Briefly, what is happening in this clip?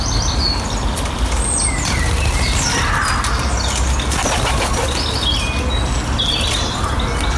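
Small garden birds chirping and calling on and off, with a few brief wing flaps as birds come and go at the feeder, over a steady low rumble.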